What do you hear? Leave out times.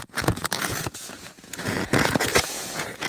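Irregular rustling, scraping and tapping of hands handling a box and its packaging close to the microphone.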